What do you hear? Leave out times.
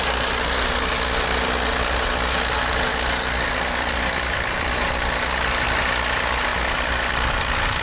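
Vintage farm tractor engine running steadily, with a low rhythmic pulsing.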